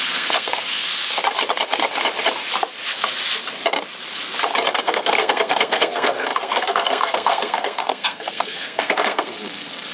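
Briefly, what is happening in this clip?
Beef and butter sizzling in a frying pan while being stirred, the utensil clicking and scraping against the pan.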